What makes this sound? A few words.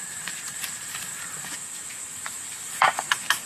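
chopping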